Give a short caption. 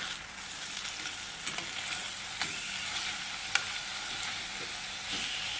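Marinated chicken pieces sizzling steadily in a little oil in a nonstick frying pan, with a few sharp clicks of a fork against the pan as the pieces are turned over.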